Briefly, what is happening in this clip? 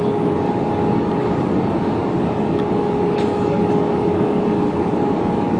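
Steady cabin noise of an Airbus A320 in descent: engine and airflow noise with a constant hum-like tone running through it, heard from inside the cabin by a window seat.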